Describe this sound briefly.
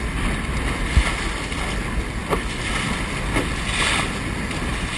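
Water rushing along the hull of a Star keelboat sailing heeled over.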